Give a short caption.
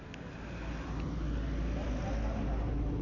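A road vehicle's engine growing steadily louder as it approaches, over a low steady rumble.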